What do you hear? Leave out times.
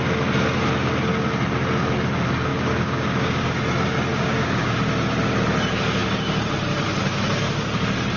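Sonalika DI-50 RX tractor's diesel engine running at a steady low speed, heard close up from the driver's seat as the tractor moves slowly along.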